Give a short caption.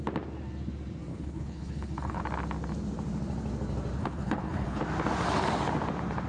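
Distant aerial fireworks: a few sharp bangs of shell bursts over the steady low rumble of a running vehicle engine.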